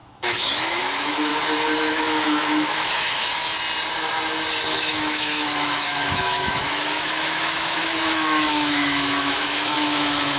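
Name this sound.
sander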